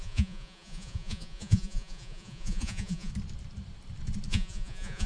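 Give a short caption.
Typing on a computer keyboard: irregular key clicks with short pauses between runs of keystrokes.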